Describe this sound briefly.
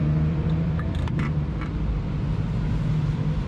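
A vehicle engine running steadily at a low, even pitch.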